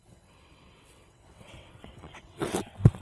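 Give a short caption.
Handling and movement noise: scattered soft knocks and rustles.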